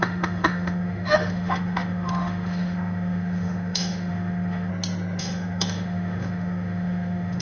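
Eating at a table: a spoon and fork clicking and scraping against a plate, with chewing, in scattered short clicks over a steady low hum.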